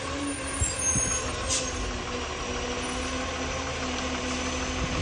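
Diesel engine of an Iveco side-loading garbage truck running low and steady as the truck creeps forward. There is a single knock about a second in and a brief hiss near the end.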